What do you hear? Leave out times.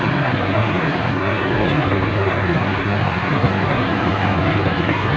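Diesel engine of an XCMG 25-ton truck crane running steadily as it holds a steel roof truss on the hook, a constant low hum with a faint steady tone over it.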